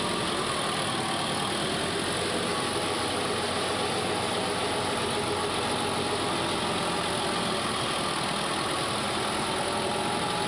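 Walk-behind power tiller's engine running steadily at a constant speed, cutting off suddenly near the end.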